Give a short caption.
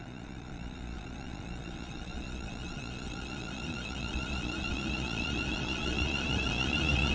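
A train approaching, growing steadily louder, with a high whine of several steady tones above a rising low rumble.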